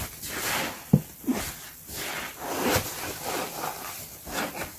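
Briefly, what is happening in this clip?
Foam-laden sponges squeezed and pressed by gloved hands in a tub of soapy water.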